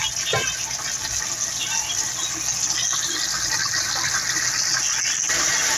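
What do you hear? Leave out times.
Pork pieces sizzling and bubbling in soy-vinegar adobo sauce in a wok as the sauce boils down, with a wooden spatula knocking and scraping against the pan while stirring.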